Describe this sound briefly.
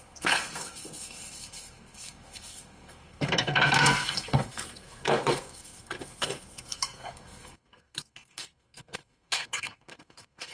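Dishes, plastic bowls and tongs clattering against a stainless steel sink and basin as they are set into a basin of water, with splashing in irregular clusters.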